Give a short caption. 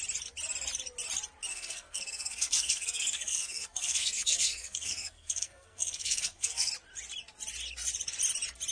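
A flock of budgerigars chattering and chirping, many quick high chirps overlapping without pause.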